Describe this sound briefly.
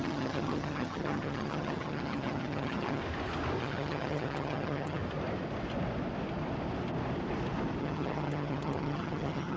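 Steam-hauled train passing: the two steam locomotives Südbahn no. 671 and ÖBB 56.3115 pulling a train of passenger coaches, a steady loud rumble of engines and rolling stock on the track.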